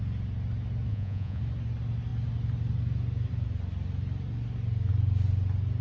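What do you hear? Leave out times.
A steady low mechanical hum and rumble, like a motor or machine running, swelling a little in loudness now and then.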